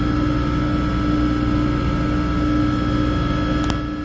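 Bench grinder motor running steadily with its abrasive wheel spinning free at about 3,600 RPM, nothing being ground, a constant hum with a steady whine. A single short click comes a little before the end, and the sound then dips briefly.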